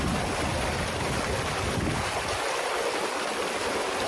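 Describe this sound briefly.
Water rushing steadily through a breach in a beaver dam.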